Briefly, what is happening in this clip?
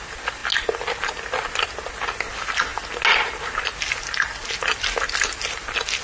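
Close-miked chewing and crunching of food: a string of short, crisp mouth clicks and crunches at an uneven pace.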